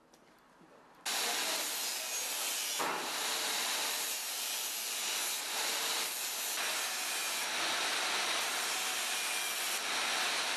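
Angle grinder working on sheet steel, starting abruptly just over half a second in and then running steadily with a harsh, high grinding noise.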